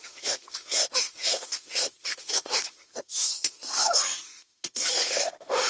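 Metal spatula scraping and stirring thick gravy in a black wok, in quick rough strokes about twice a second.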